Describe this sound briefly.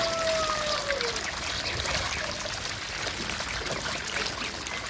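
Water splashing and trickling in a small duck pond as ducks bathe.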